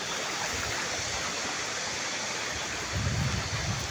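Steady rushing of a small stream flowing through a channel, with a few low bumps about three seconds in.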